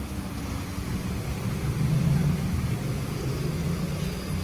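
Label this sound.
vehicle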